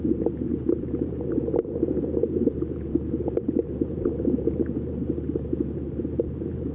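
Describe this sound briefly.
Underwater ambience through a waterproof camera housing: a steady muffled rumble of water noise, with many scattered sharp clicks and crackles throughout.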